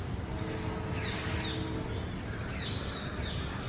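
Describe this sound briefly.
High-pitched chirping: many short, rising chirps in irregular runs over a low, steady outdoor rumble.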